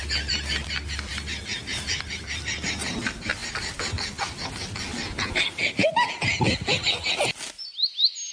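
Tall green grass being cut with a hand sickle and pulled by hand: a quick run of rustling, tearing snips.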